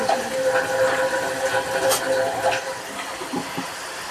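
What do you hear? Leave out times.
Potato strips deep-frying in hot oil: a steady sizzle and bubbling, with a few sharp knocks as a spoon stirs them against the pan.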